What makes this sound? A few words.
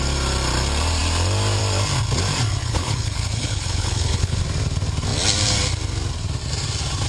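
dirt bike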